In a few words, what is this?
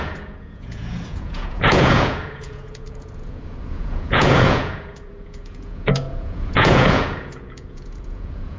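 rifle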